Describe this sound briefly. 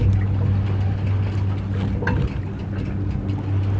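Water sloshing against the breakwater rocks under a steady low hum.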